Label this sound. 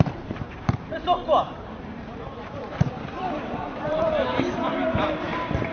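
football kick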